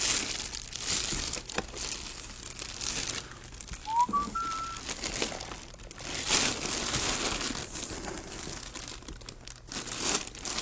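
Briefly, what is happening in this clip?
Plastic wrapping crinkling and rustling in irregular handfuls as hands grip and shift a heavy mini lathe inside its cardboard shipping box.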